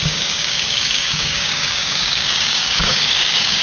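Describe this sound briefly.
Whole lobsters sizzling steadily on the hot ribbed plate of a round electric grill, their juices frying on the plate, with a few soft low knocks scattered through.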